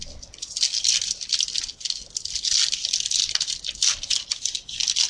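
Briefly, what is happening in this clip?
Foil wrapper of a trading-card pack being torn open and crinkled by hand.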